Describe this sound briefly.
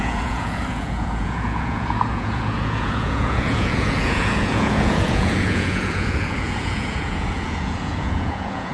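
Road traffic.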